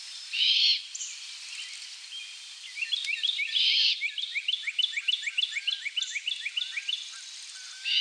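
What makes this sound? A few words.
owl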